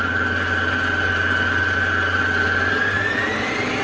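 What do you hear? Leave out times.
Electric stand mixer switched on, its wire balloon whisk whipping egg whites to stiff peaks in a stainless steel bowl. The motor whine climbs in several steps as it speeds up.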